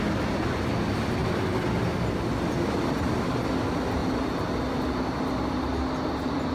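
Hong Kong MTR M-Train electric metro train running alongside an underground platform behind platform screen doors: a steady rumble of wheels on rail with a low motor hum, easing off slightly toward the end.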